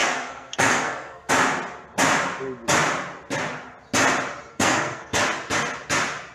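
Hammer blows on metal, about a dozen sharp strikes at a steady pace, each ringing briefly and coming quicker toward the end.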